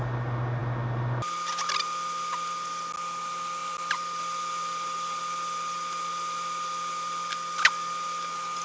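Small electric blower on a microsoldering bench running with a steady whine. About a second in, a low hum gives way abruptly to the higher whine, with a few faint ticks over it.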